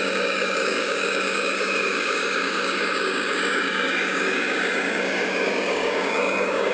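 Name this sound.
RC truck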